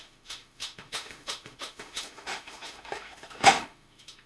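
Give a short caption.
A cardboard toy box and its packaging insert being handled and opened by hand: irregular rustling, scraping and sharp clicks.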